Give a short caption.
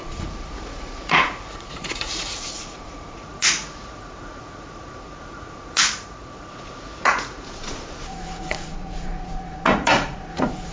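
Scattered sharp knocks and clinks of small ornaments and objects being picked up and set down on steel wall shelves during dusting and tidying.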